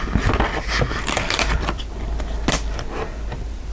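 Paper planner stickers being handled and peeled off their backing sheet: light rustling with a few short sharp crackles, the sharpest about halfway through.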